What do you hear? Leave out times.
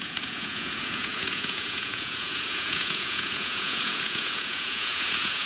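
TOMIX N-gauge model trains, an Odakyu 4000 series and 50000 series VSE, running on cant track.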